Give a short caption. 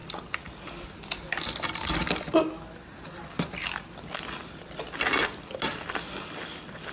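Close mouth sounds of chewing and crunching fried food, with scattered small crunches and clicks.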